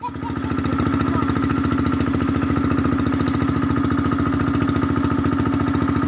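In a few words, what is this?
boat engine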